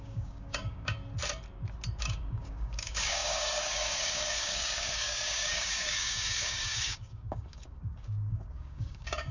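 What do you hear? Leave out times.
Ratchet clicking on the clutch pressure-plate bolts.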